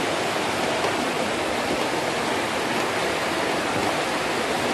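Steady rushing hiss of rain and floodwater running down a flooded street.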